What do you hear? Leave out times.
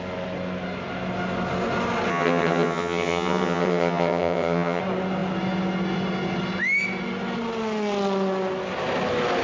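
Several WTCR touring cars' turbocharged four-cylinder engines revving up and falling back through the gears as they run past, the notes overlapping.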